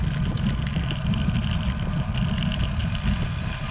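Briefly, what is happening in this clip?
Wind buffeting the microphone of a camera on a moving bicycle: a steady, loud low rumble, with road noise from the bike rolling over rough asphalt.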